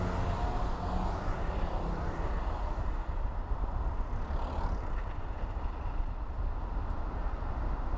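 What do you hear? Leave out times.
A car driving through city traffic, with steady road and engine noise.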